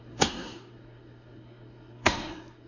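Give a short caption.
Jalebi batter being beaten by hand in a glass bowl.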